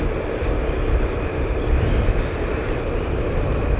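A moving road vehicle: a steady engine drone under a dense low rumble of road and wind noise, with a faint, steady high whine over it.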